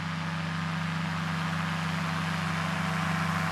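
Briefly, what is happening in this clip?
Powered parachute's engine and propeller running steadily, growing louder as the craft rolls closer.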